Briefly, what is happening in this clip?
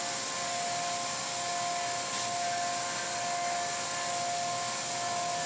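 Steady drone of powered-up industrial machinery: a constant high whine over a low hum, with a few faint ticks.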